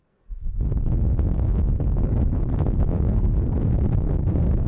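Heavy wind buffeting on the bare, unscreened microphones of a Zoom H4 recorder held in a box fan's airflow: a loud, deep rumble that starts suddenly about half a second in and then holds steady.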